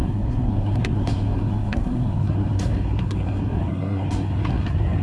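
Steady low rumble of a car heard from inside the cabin, with a few faint scattered ticks.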